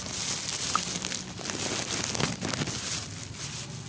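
Thin plastic bag crinkling and rustling right against the microphone, in irregular scrapes and crackles.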